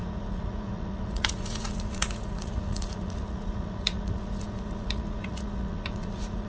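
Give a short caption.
Foil sample sachets crinkling and clicking as they are handled and clamped in a flat-iron hair straightener to heat-seal them.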